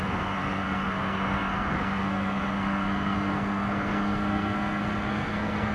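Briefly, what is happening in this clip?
Motorcycle engine running at a steady highway cruise, heard from the rider's seat, its note sinking slowly over a constant rush of wind and road noise.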